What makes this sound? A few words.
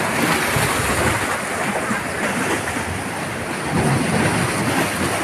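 sea waves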